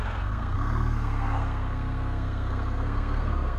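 BMW R1200GS boxer-twin engine running under a steady low rumble. A faint engine note rises about half a second in, holds, and fades away near the end.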